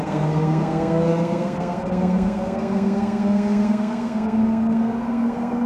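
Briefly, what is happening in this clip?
ÖBB class 4020 electric multiple unit accelerating away, its traction drive humming in several tones that rise slowly in pitch.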